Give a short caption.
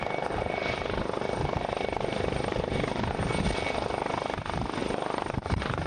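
MH-139A Grey Wolf helicopter hovering low, its twin turboshaft engines and rotor running steadily, with a thin, high steady whine over the rotor noise.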